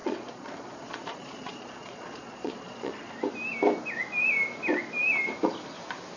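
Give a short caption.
A bird holds a thin high note.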